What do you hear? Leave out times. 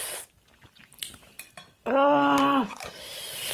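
A person chewing and eating from a jar with a spoon, small spoon-on-glass clicks between mouthfuls.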